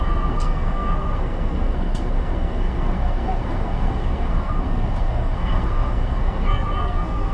Tallinn-Helsinki ferry
on a sea road to Helsinki
Kelnase, Harju maakond, Estonia, October 2017